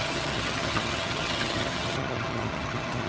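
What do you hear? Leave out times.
Thin slices of beef sizzling in a hot stainless steel frying pan.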